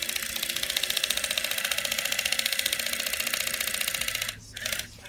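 Electric facial cleansing brush buzzing against the cheek with a fast, even pulse, then cutting out in short stutters about four and a half seconds in: its timer signal to move on to the next part of the face.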